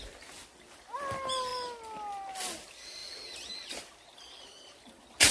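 A domestic cat meows once, a single long call of about a second and a half that starts a little over half a second in and drifts slightly down in pitch. Near the end there is a sharp knock.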